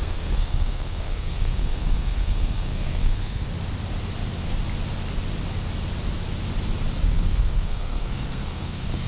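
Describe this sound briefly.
Insects singing in one continuous high drone, over a low rumbling of wind buffeting the microphone.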